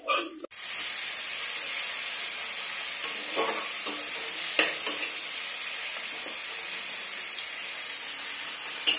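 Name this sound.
frying tadka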